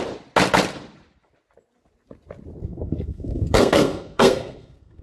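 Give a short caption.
Pistol shots in a rapid string.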